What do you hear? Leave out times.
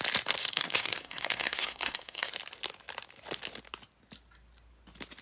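A packet of stud earrings being opened and handled.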